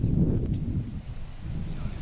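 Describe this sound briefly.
Wind buffeting the microphone outdoors: a loud, uneven low rumble, with a couple of faint clicks.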